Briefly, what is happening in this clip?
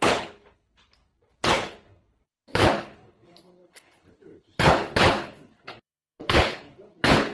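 About eight gunshots from a pistol-calibre carbine and a semi-automatic handgun, several fired in quick pairs, each with a short echo.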